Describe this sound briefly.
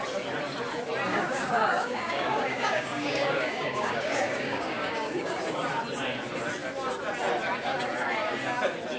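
Many overlapping conversations in a large room: a steady babble of small groups of people talking at once, no single voice standing out.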